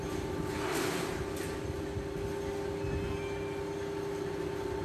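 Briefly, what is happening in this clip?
Vertical form-fill-seal packing machine bagging French fries, running with a steady hum.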